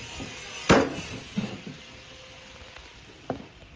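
Meat cleaver chopping cooked chicken on a round wooden chopping board: one hard chop about a second in, then a few lighter knocks.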